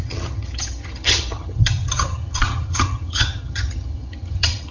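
Close-up eating sounds: a man biting into and chewing a lime wedge, with a string of sharp wet mouth clicks. A low thud comes about one and a half seconds in.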